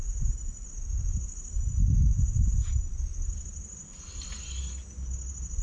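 Steady high-pitched chirring of insects, crickets or cicadas, over low rumbling handling noise. A short rustle comes near the end as the rod is lifted.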